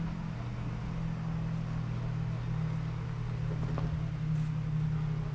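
Steady low mechanical hum, like a motor or engine running at a constant speed.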